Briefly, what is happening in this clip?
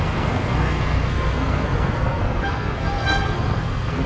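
Outdoor street sound: a steady low rumble of passing traffic and wind on the microphone.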